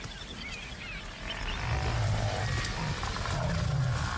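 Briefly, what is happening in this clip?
Deep grunting calls from an African buffalo herd.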